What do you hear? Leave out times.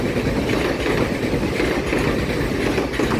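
A Taiwan Railways TEMU2000 Puyuma tilting electric multiple unit running past at close range: a steady rumble of steel wheels on the rails.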